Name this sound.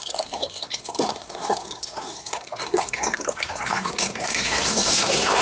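boiling pot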